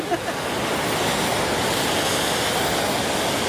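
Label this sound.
ocean surf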